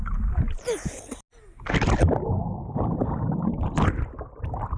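Underwater sound picked up by a GoPro in its housing in a swimming pool: muffled churning and gurgling of water stirred by swimmers, in irregular surges, cutting out briefly about one and a half seconds in.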